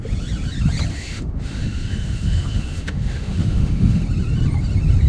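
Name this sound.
wind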